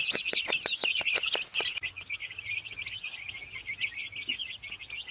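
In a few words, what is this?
chick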